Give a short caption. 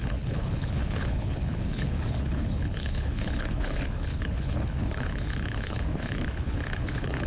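Wind rumble on the microphone and the rattle of a bicycle being ridden, with many small clicks and knocks.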